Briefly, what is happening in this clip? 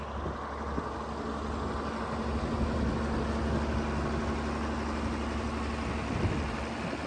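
John Deere 4010 loader tractor's six-cylinder engine running at a steady low speed as the tractor is driven around, with a few sharp knocks.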